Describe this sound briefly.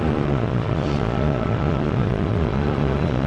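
BNSF diesel locomotives working hard as they haul an eastbound stack train up a mountain grade. Their steady engine drone grows gradually louder as they approach.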